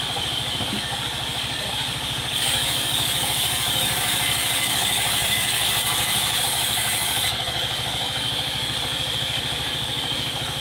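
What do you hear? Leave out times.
Large sawmill band saw running steadily while its blade rips teak.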